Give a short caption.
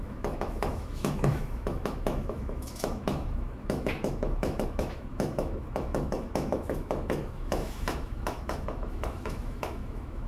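Chalk writing on a blackboard.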